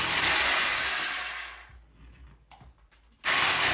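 Worx hammer drill with a 5 mm bit drilling into the wall, then let off and winding down over about a second and a half. After a short pause with a few faint clicks, it is triggered again in a sudden brief burst near the end and winds down.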